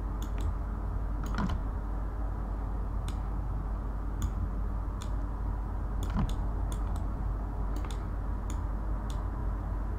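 Irregular single clicks of a computer mouse and keyboard, about twenty of them, some in quick pairs, over a faint steady hum.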